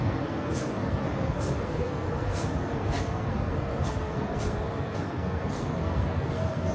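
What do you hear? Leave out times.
Electric train running through a station, a steady rumble with a faint whine, and a run of sharp, irregular high ticks through the first two-thirds.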